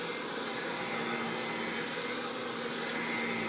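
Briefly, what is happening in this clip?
Kirby G5 upright vacuum running steadily with a high whine. Its motor is one the owner says is getting weak and lacks power.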